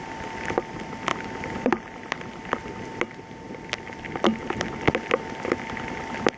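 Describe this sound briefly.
Heavy rain: big raindrops tapping sharply and irregularly close to the microphone over a faint hiss of rain, with a faint steady tone underneath.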